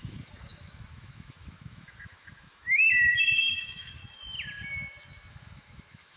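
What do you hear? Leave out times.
Forest birds calling over a steady high insect drone.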